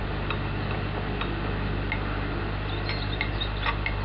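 A teaspoon clinking against a glass tea cup as the tea is stirred: a handful of light, irregular clinks, over a steady low hum.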